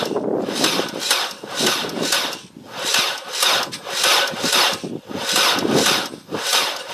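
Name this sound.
car starter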